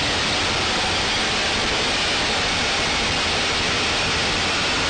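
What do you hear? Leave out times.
Loud, steady noise in the cab of a Mount Washington Cog Railway steam locomotive under way: running gear, steam and fire blending into one even sound with no separate beats.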